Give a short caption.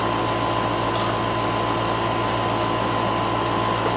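Steady background hum and hiss of a small room, with a faint constant tone running through it and no distinct events.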